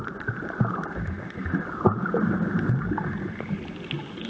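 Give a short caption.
Underwater sound picked up by a snorkeler's camera.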